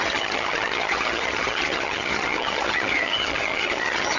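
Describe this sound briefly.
Shallow woodland stream running over rocks, a steady rushing babble.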